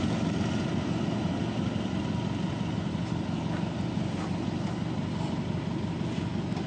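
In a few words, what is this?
engine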